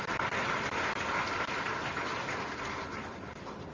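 A large audience applauding, many hands clapping at once, dying down near the end.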